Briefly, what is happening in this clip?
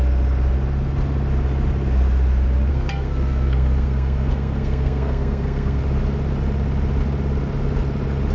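Diesel engines of a Fiat-Allis wheel loader and a Komatsu excavator running steadily, with scattered knocks and clunks of logs being lifted and set onto the loader's forks.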